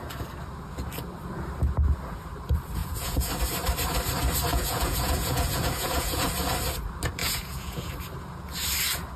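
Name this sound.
sponge dauber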